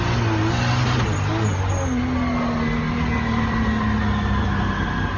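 Car engine running hard, heard from inside the cabin of a roll-caged track car, with road and wind noise; from about halfway in the engine note holds steady and slowly drops in pitch.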